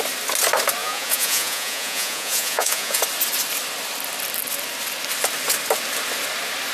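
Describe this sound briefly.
Light clicks and clatter of small hard objects being handled.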